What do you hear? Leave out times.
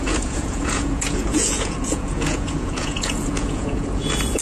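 A person chewing food close to the microphone: moist chewing with many short crunches and clicks of the mouth.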